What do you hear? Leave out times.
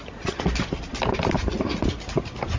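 Handling noise as a camera is picked up and repositioned: a run of irregular clicks, knocks and rustles.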